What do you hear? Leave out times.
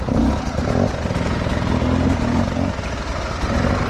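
Beta enduro motorcycle engine revving up and down in short bursts while riding slowly over rocks and logs.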